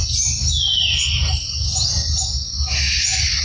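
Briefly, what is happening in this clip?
Forest birds chirping and calling, some calls sliding down in pitch, over a steady high insect drone and a low rumble.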